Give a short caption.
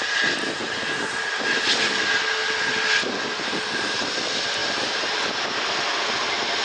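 An Airbus A340-600's four Rolls-Royce Trent 500 jet engines during the landing roll on a wet runway: a steady loud rush of jet noise with a high whine in it.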